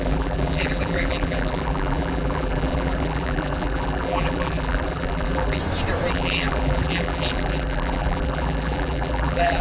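Steady road noise of a car travelling at speed, heard from inside the car: an even rush of tyres and wind over a constant low engine drone.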